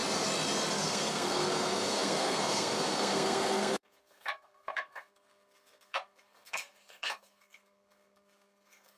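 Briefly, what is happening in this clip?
Table saw, its blade tilted for a bevel, cutting through a wooden shelf board.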